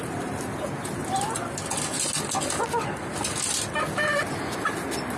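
A flock of Swedish Flower chickens clucking softly, with scattered short calls and one longer call about halfway through, plus a few sharp clicks, over a steady low background noise.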